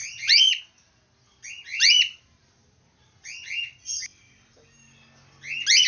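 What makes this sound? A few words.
cockatiel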